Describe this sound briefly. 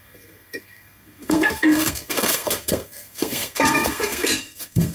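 Painted steel tire-changer parts clinking and knocking against each other as they are handled, with the rustle and scrape of packing paper and cardboard as wrapped tubes are pulled from the box.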